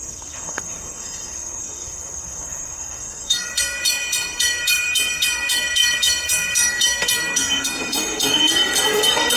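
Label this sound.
bell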